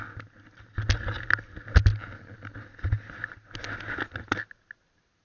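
Skis sliding and scraping over packed snow, with scattered sharp clicks and knocks of ski and pole gear, as the skier glides to a stop; the noise ends suddenly about four and a half seconds in.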